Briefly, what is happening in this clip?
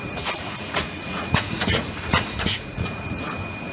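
Automatic PET bottle blow moulding machine running: rapid clattering of its moving parts and pneumatic valves.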